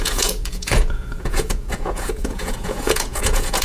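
Shiny trading-card packs crinkling and scraping against the cardboard tray as fingers pry them out of a tightly packed hobby box, with scattered small clicks and a sharper tap about a second in.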